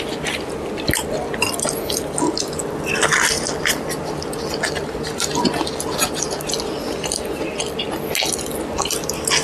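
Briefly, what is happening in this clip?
Close-miked chewing and mouth sounds of a man eating fried puri and khichuri by hand, with scattered crisp clicks and crunches. A faint steady hum runs underneath.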